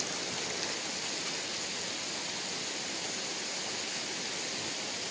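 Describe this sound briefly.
Shallow rocky stream flowing with a steady rushing sound.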